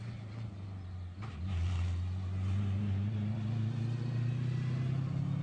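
Off-road rally van driving hard along a forest track, its engine running at a steady high note that jumps louder about one and a half seconds in as it comes closer.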